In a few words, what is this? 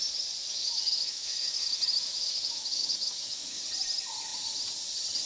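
insects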